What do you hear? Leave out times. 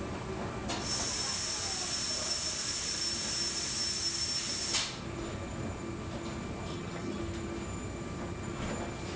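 Electric rack-railway train running uphill, a steady rumble of wheels and rack gear.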